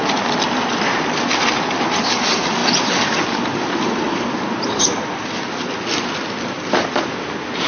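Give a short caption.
Baby macaques giving short high squeaks while they play and wrestle, in three brief bouts, over a light rustle of dry leaves.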